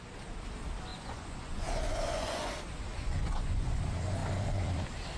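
Serval hissing in short noisy bursts, one about two seconds in and another at the end, with a low rumble in between.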